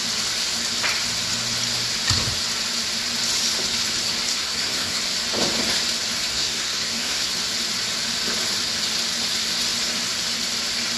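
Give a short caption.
Chicken, broccoli and carrots sizzling steadily in a frying pan as they are stir-fried, with a few scattered clicks of the spatula against the pan.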